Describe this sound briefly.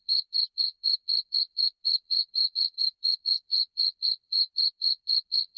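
Crickets chirping.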